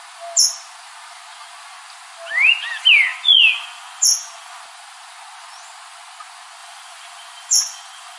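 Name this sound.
songbird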